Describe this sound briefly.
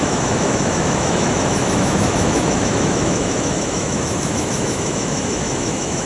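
Crickets trilling steadily over the rushing wash of ocean waves that slowly swells and eases.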